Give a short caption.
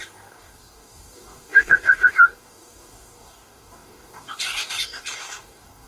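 Eastern rosella calling in bouts.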